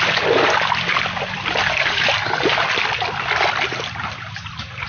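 Shallow creek water sloshing and trickling, with irregular small splashes as hands grope in the water and legs wade through it. The splashing thins out in the last second or so.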